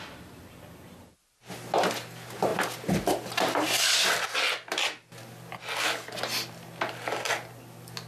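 Irregular rustling and scraping noises in quick, uneven bursts for about six seconds, starting just after a moment of dead silence.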